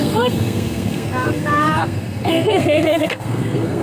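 A road vehicle's engine running past, a steady low rumble under short bursts of people talking.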